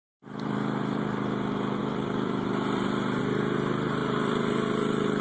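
Riding lawn tractor's small engine running steadily as it is driven along, a constant even hum.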